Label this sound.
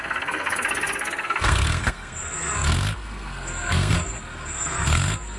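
engine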